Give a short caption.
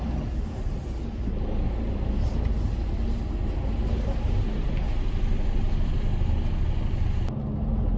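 Diesel truck tractor unit's engine running at low revs while it couples up to a semi-trailer.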